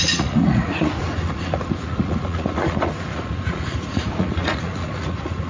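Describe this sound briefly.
Rubber and plastic handling noises as a ribbed rubber intake boot is worked back onto a plastic air-filter box. A few sharp clicks and knocks come through.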